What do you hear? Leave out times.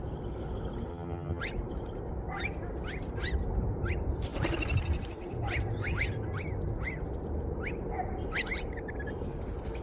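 Wild birds calling with many short, sharp chirps, scattered unevenly, over a steady low background rumble.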